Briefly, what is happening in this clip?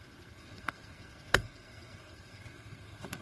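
Pliers and steel wire clicking as the wire is twisted tight around a tree trunk and a bamboo lattice panel: scattered single clicks.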